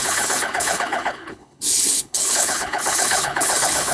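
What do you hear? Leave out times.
Paint spray gun hissing in bursts as the trigger is pulled and released between passes across the wall, with short gaps between sprays.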